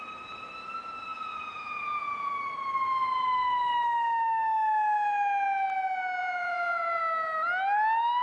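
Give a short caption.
Emergency vehicle siren wailing.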